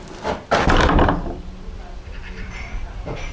Opechensky Posad, Novgorodskaya region, Russia - Opechensky Posad July 28 2013 summer day door
Loud and awesome door squeak!